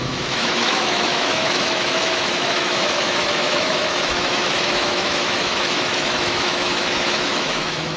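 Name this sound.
welder fan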